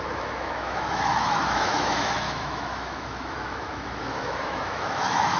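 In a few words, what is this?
car passing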